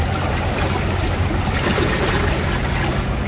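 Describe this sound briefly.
Small waves lapping and trickling against the rocks at the water's edge, an even wash of water sound with a steady low hum underneath.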